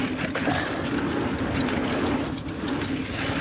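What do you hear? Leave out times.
Mountain bike rolling fast down dirt singletrack: knobby Maxxis tyres rumbling over dirt and gravel, with a steady hum and scattered knocks as the bike goes over bumps.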